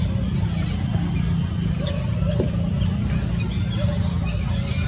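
Two short high-pitched animal squeaks, the louder right at the start and a brief falling one about two seconds in, over a steady low background hum.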